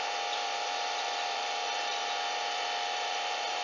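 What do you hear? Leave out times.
Steady machine hum made of many fixed tones, unchanging throughout, with a few faint clicks.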